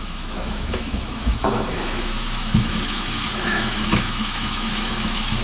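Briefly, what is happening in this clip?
Kitchen faucet running into a stainless steel sink.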